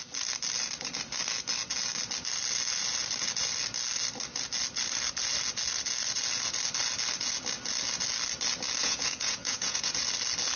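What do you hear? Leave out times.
Electric arc welding on steel angle iron with a Campbell Hausfeld welder.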